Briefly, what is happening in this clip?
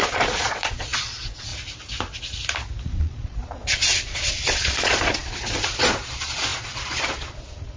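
Protective wrap being peeled and crinkled off a new iPad Pro tablet, in several bursts of crackling, crinkling and tearing, with light taps from the tablet being handled.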